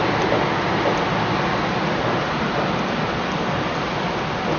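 Steady rushing of a river over rocky rapids, with the distant rumble of KiHa 185 diesel railcars crossing a steel truss bridge.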